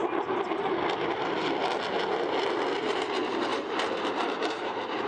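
Jet noise from an F-22 Raptor's twin Pratt & Whitney F119 turbofan engines during a low demonstration pass: a loud, steady rush with a crackling edge that is strongest through the middle of the pass.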